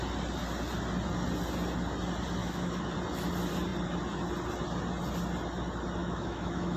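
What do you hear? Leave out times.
Ship's machinery running with a steady drone and a constant low hum, a faint tone coming and going over it.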